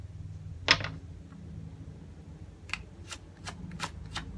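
Tarot deck being shuffled by hand, overhand: one sharp snap of the cards about half a second in, then a steady run of crisp card slaps, about three a second, from about two and a half seconds in.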